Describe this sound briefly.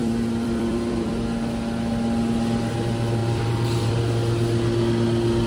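Metal baler press's hydraulic power unit running: electric motors and hydraulic pumps giving a steady, loud hum with several steady tones.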